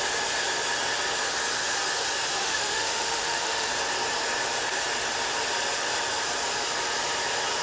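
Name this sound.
hair dryer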